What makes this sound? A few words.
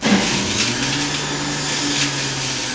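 juicer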